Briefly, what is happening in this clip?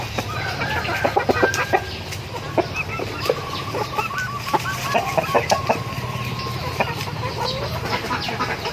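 Backyard chickens clucking softly as they forage, with many short sharp scratching and pecking sounds in dry leaf litter.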